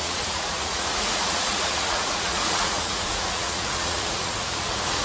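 Steady rushing noise of typhoon wind and rain, with a faint tick about two and a half seconds in.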